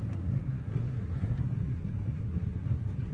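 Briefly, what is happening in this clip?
Engine drone and rumble heard inside the cockpit of a Britten-Norman Islander, a light twin piston-engine aircraft, as it rolls out after landing and taxis.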